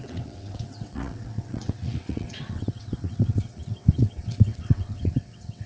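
Steady low hum from a Whirlpool fully automatic washing machine that is switched on and filling with only a trickle of water. From about two seconds in come irregular soft knocks.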